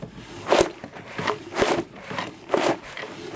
A cluttered drawer is being opened and closed very fast. Recorded with a Sony IC recorder.